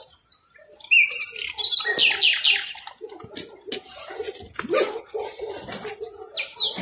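Common nightingale singing: phrases of rapid, repeated whistled notes, with loud runs about one and a half seconds in and again near the end.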